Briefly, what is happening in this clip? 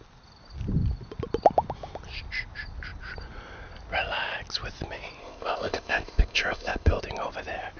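Walking along an asphalt path with the camera in hand.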